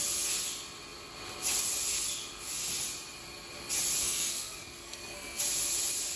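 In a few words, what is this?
machinery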